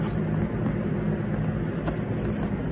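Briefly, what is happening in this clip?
Sticky tape and a paper poster being handled: scattered small scratches, clicks and crinkles over a steady low hum.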